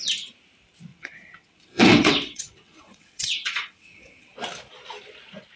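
A few sudden knocks and short scrapes, the loudest about one and a half seconds in: a plastic bottle and plastic plates handled on a hard floor.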